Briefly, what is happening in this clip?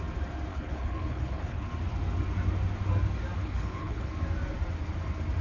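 Low, uneven rumble of an Amtrak passenger train's cars rolling slowly past, with the train seemingly coming to a stand.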